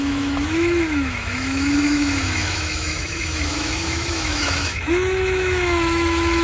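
Huina 1593 RC excavator's electric motors whining as the boom and arm lower the bucket. The whine's pitch rises and dips several times, breaks off briefly about five seconds in, and comes back a little higher.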